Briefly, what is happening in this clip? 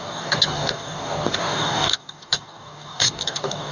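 Wrench clicking and clinking against the brass bleeder fittings of a SeaStar hydraulic steering cylinder as the bleed screws are tightened closed, in scattered sharp metallic clicks over a low steady hum.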